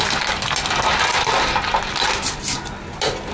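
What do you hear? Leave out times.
Metal ladle clinking and scraping against an aluminium cooking pot as a soupy bamboo shoot and snail curry is stirred, with a few sharp clinks.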